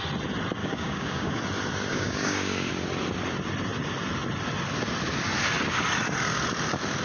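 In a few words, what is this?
wind noise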